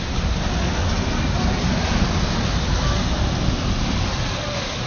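High-speed passenger ferry MV Dumai Line 8 moving past close by: a steady low rumble of its engines mixed with water washing along the hull and wind on the microphone.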